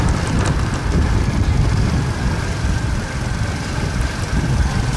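A motor vehicle engine running: a loud, uneven low rumble, with a faint steady high tone above it.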